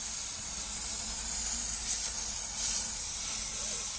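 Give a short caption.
Oxy-propane cutting torch hissing steadily as it cuts scrap steel.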